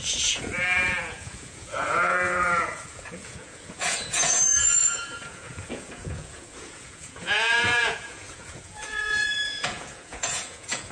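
Sheep bleating: two wavering bleats in quick succession, then a third several seconds later. Between them come a few sharp clanks and rattles, one loud and ringing like struck metal.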